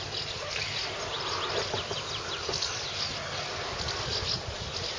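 Small birds chirping repeatedly in short, quick notes over a low, steady rumble of wind on the microphone.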